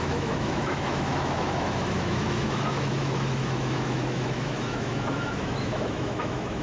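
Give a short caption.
Andrew Barclay 0-4-0 diesel shunter running slowly past with two goods wagons.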